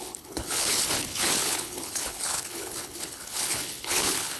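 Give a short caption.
Footsteps and movement through forest vegetation, an irregular run of short rustles and crackles.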